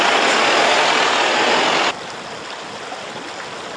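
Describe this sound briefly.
Mercedes-Benz Unimog U 4023 truck's four-cylinder diesel engine running as it drives slowly over snow-covered rocks.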